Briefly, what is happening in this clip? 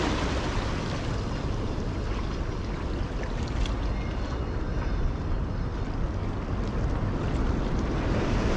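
Sea waves washing on the shore with wind buffeting the microphone, a steady rush that swells several times.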